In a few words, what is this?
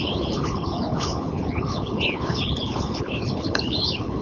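bird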